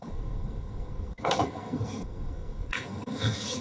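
Two sharp clicks about a second and a half apart, each followed by a short faint rustle, made while the computer is worked to change the lecture slides.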